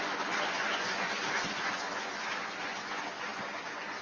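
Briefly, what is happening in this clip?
Congregation applauding.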